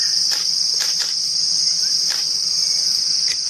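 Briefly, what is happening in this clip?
Tropical forest sound.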